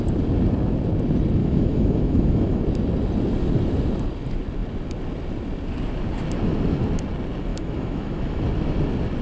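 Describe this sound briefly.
Wind buffeting the camera microphone in flight on a tandem paraglider.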